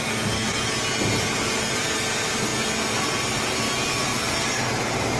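Automatic molding machine running with a steady whirring hiss and a low hum, with a couple of faint knocks as it moves.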